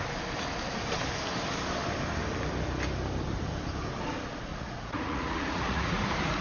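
Gusty wind rumbling and buffeting on the microphone, growing louder about five seconds in.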